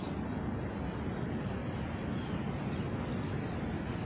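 Steady low rumbling outdoor background noise with no distinct events.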